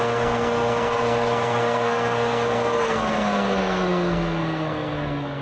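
Grain bin aeration fan running, a loud electric motor hum over a rush of moving air. From about halfway its pitch slides down and it gets quieter as the fan slows.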